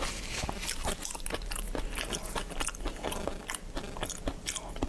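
A person chewing food right at a clip-on microphone: wet mouth clicks, several a second and irregular.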